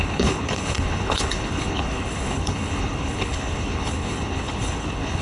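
Tarot cards being handled as they are drawn and fanned: a few light card clicks and slides in the first second and a half, the sharpest about one and a half seconds in, then only faint room hiss.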